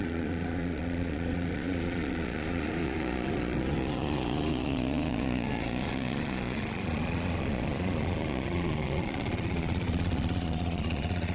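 Engines of vehicles crawling through deep mud close by: an SUV and small three-wheeled auto-rickshaw engines running, their pitch rising and falling as they are throttled.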